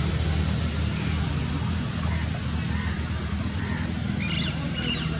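Small electric RC scale helicopter, a C186 Pro BO-105, buzzing steadily in flight over a low rumble. A few short chirps, bird calls, come near the end.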